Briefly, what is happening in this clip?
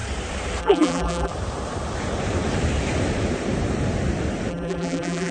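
Ocean surf breaking and washing up the beach in a steady rush.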